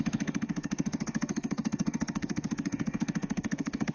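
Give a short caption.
Small gasoline long-tail boat motor running steadily under way, a loud constant drone.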